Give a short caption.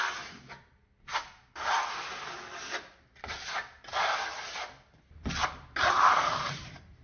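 A trowel scraping acrylic decorative plaster across a rough quartz-primed wall in a thin first coat.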